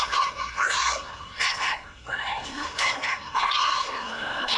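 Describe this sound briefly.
A group of women and girls laughing, shrieking and calling out excitedly, their high voices overlapping.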